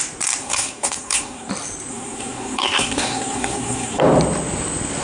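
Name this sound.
spice grinder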